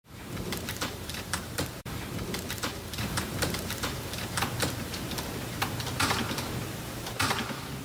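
Typing on a laptop keyboard: irregular soft key clicks, a few taps louder than the rest, over a faint low hum.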